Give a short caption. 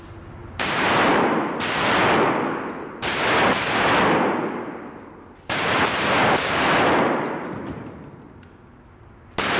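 A competitor's gun firing at a 3-Gun stage: about twenty gunshots, singly and in quick pairs at uneven intervals. Each shot trails a long echo off the walls of the indoor range.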